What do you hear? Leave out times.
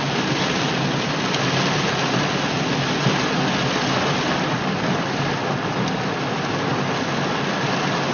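Heavy rain drumming steadily on a car's roof and windscreen, heard from inside the car.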